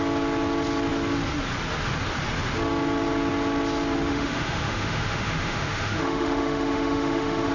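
SunRail commuter train's multi-chime air horn sounding: a long blast ends early on, a shorter blast follows, then a long blast begins near the end, a long-short-long sequence that fits the close of a grade-crossing signal. Steady rumble of the running train beneath.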